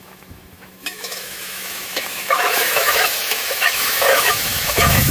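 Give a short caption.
Food sizzling in hot oil in a cast-iron Dutch oven over campfire coals, stirred and scraped with a metal spatula in many short strokes.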